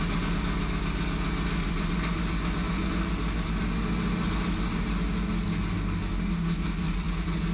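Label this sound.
car engine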